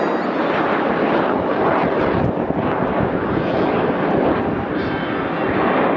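Several Aermacchi MB-339 PAN jet trainers with Rolls-Royce Viper turbojets flying overhead: a loud, steady jet rush.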